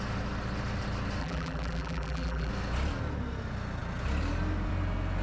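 Gehl 6625 skid steer loader running while working. Its engine note shifts about two and a half seconds in and again about four seconds in, then grows louder near the end.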